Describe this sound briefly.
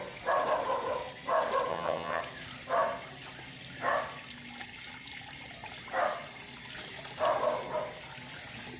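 A puppy being bathed, yelping and whining in short bursts: runs of several quick cries.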